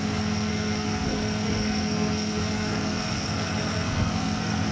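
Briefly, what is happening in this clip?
Two FDM 3D printers, a Snapmaker 2.0 A350T and a Prusa Mini+, running side by side: a steady whir of cooling fans and a hum, with the whine of the stepper motors shifting in pitch as the print heads move.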